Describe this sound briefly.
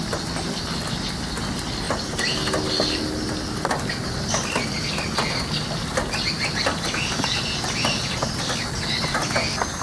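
Outdoor nature sound of insects and birds calling.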